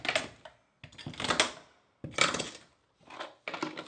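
Several scraping strokes of a small linoleum knife working thin-set out of the grout joints between freshly set porcelain wall tiles.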